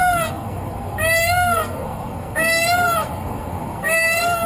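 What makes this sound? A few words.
peacock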